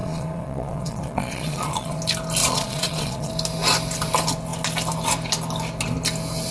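A person chewing and biting fried chicken, with soft wet smacking and scattered small clicks as the meat is torn apart by hand, over a faint steady hum.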